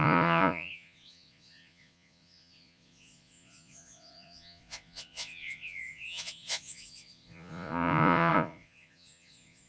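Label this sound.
cow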